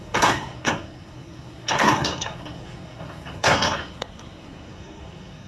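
Hand press driving a keyway broach through a sprocket's bore, so the broach teeth cut the keyway: four clunks spread over the first four seconds, then a sharp click.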